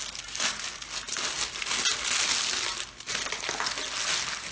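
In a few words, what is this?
plastic bag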